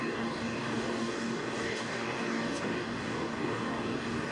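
Empty freight flatcars rolling past: a steady, loud rumble of steel wheels on rail with a constant humming ring under it, and a couple of faint high clicks about one and a half and two and a half seconds in.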